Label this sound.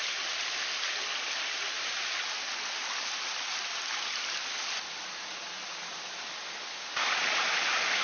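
stream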